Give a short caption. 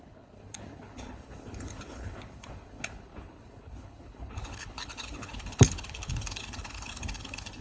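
A Canon A-1 film SLR body being handled in gloved hands: scattered small clicks and knocks of the camera's parts.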